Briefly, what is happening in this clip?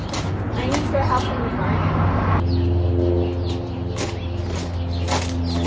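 Indistinct distant voices over a steady low hum.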